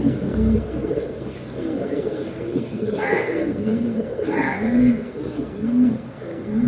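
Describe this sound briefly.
A pigeon cooing.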